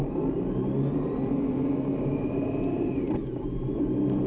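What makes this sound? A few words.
motorcycle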